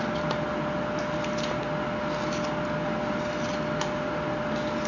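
Whittling knife slicing shavings off a wooden toy-gun blank: several short, faint scraping strokes, one every second or so, over a steady room hum with a thin high tone.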